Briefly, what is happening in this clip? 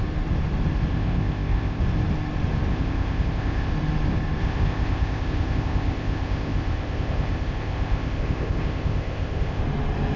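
Sport motorcycle engine running at a steady cruise, its pitch drifting gently up and down with the throttle, under a constant rush of wind on the microphone.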